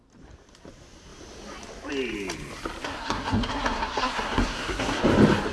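A person climbing into a plastic tube slide and starting down it: scraping and knocking on the plastic, with a hollow rumble that grows louder from about one and a half seconds in.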